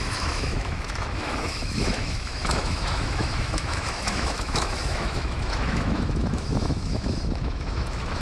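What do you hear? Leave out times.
Wind buffeting a helmet-mounted camera's microphone as a hardtail mountain bike rides fast down a dirt trail, with steady tyre rumble and frequent rattles and knocks from the bike over bumps.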